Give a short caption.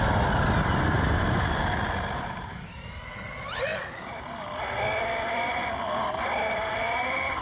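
Rage RC RZX 1/6-scale 2WD brushless RC buggy on 6S driving on pavement: the electric motor's high whine over wind and tyre rumble.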